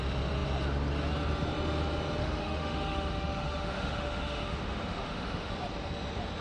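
Steady low motor hum with several faint, high, steady whining tones.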